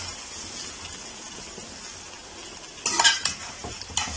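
Egg macaroni sizzling in a metal pan while a metal spatula stirs it, a steady hiss with clattering scrapes of the spatula against the pan about three seconds in and again near the end.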